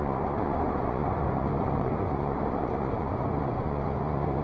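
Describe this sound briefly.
Motor scooter riding through traffic: steady engine running under loud wind rush.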